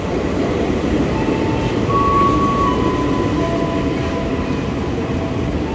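Tokyo Metro 6000 series electric commuter train pulling in along the platform: a steady rumble of wheels and running gear, with several steady high whining tones that come and go at different pitches.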